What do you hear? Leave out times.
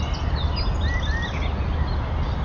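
Outdoor birdsong: several small birds chirping and trilling on and off.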